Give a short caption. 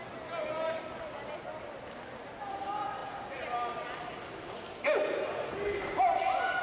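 A man speaking into a microphone over a hall's public-address system, the voice echoing in the room.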